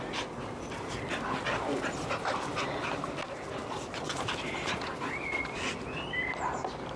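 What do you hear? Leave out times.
Two Schapendoes dogs play-fighting on grass: scuffling, with scattered short sharp clicks and a few brief high squeaks.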